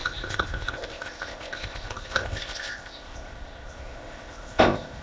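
Red wine pouring from a bottle into a hot cast-iron Dutch oven of sautéed vegetables, splashing and sizzling as it deglazes the pot. The pour stops about three seconds in, and a single sharp knock comes near the end.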